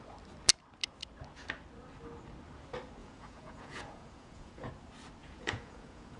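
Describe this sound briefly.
Scattered taps, knocks and rustling from hands working a felt-tip marker over paper and handling the camera.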